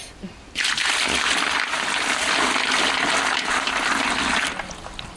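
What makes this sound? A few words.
pouring water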